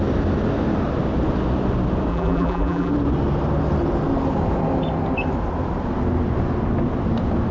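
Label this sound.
road noise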